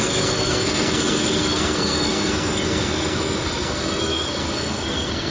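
Pacific National diesel freight locomotives at the tail of a hopper train passing and pulling away, their engine rumble and wheel noise fading steadily. Thin high-pitched wheel squeal runs over it.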